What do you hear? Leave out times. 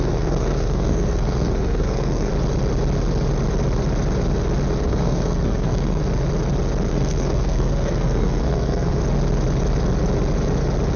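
Yak-52's nine-cylinder M-14P radial engine and propeller running steadily at a constant power setting in flight, heard loud from inside the closed cockpit.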